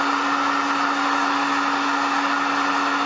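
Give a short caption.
Electric heat gun running steadily: a constant rush of blown air with a steady low hum, heating a weight to fuse powder paint onto it.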